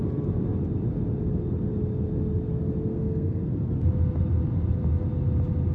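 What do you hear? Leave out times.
Cabin noise of an Airbus A320 airliner on approach: a steady rumble of airflow and jet engines.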